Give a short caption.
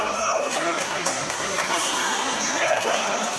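A handball bouncing on the court floor of a large sports hall as players dribble, the impacts echoing.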